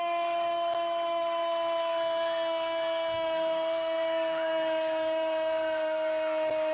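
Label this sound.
commentator voice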